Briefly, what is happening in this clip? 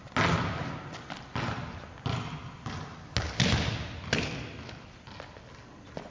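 A volleyball being hit and bouncing on the hardwood gym floor.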